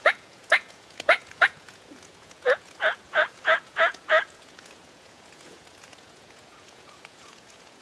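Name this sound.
turkey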